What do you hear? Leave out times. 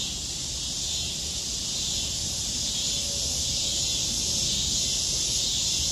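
Scissor grinder cicada (Neotibicen pruinosus) calling.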